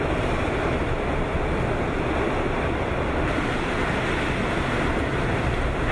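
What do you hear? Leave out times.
Typhoon-force wind and driving rain, a steady heavy rush of noise.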